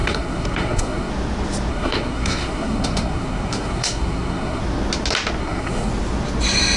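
Handling noise from a small on-camera microphone and its coiled cable being set down on a desk: scattered light clicks and taps, a sharper double knock about five seconds in, and a brief rustle near the end, over a steady low hum.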